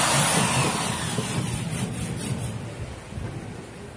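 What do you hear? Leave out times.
Small electric power tool cutting into PVC pipe.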